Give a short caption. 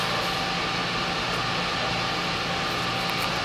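Steady hum and rushing air of large ventilation blowers.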